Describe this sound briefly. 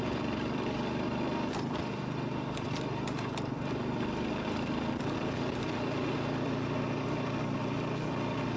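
Kawasaki KLR650's single-cylinder engine running steadily under way, with wind and road noise. The engine note drops briefly a few times.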